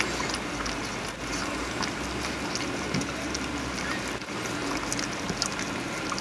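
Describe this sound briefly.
Mother dog licking her newborn puppy: faint, wet licking and small clicking sounds scattered throughout.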